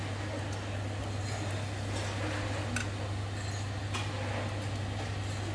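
Food sizzling on a hot tabletop barbecue pan over a steady low hum, with a couple of light clicks of metal chopsticks against the pan about two and a half and three and a half seconds in.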